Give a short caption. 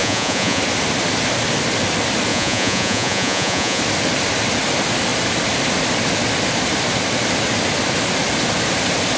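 Steady, loud rushing of a broad waterfall pouring over a rock ledge into a churning river pool, an even hiss with no break.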